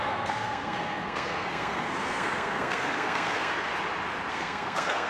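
Steady noise of an indoor ice rink, with skate blades scraping the ice and a few faint sharp clicks of sticks and pucks.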